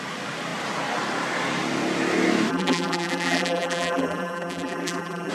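A motor vehicle passing: a steady rushing noise that swells about one and a half seconds in, with a low hum and a tone that slides down in pitch as it eases off.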